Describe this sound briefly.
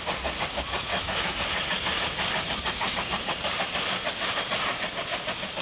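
Steam-hauled passenger train behind LMS Ivatt Class 4MT 2-6-0 No. 43106 pulling away.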